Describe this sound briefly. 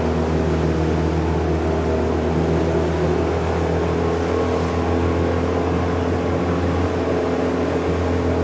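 Tour catamaran's engine running steadily under way: a constant low drone with a rush of water and wind over it.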